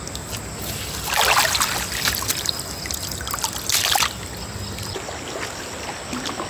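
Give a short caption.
River water pouring and splashing off a cast net and wet clothing as they are lifted and worked in the water.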